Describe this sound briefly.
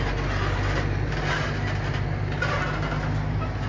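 Scania truck pulling a grain trailer moving off and driving past.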